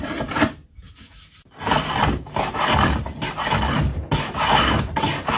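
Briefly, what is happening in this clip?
Hand plane shaving along the edge of a glued-up walnut and maple paddle blank, knocking off dried glue beads.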